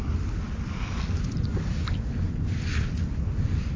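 Steady low wind rumble on the microphone over quiet water around a kayak, with a soft splash of water about three seconds in as a plaice is slipped back into the sea by hand.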